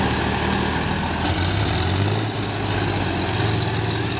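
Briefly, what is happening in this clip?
Two diesel tractor engines working under load as a Swaraj 855 FE tows a Massey Ferguson 245 with a rotavator out of deep mud.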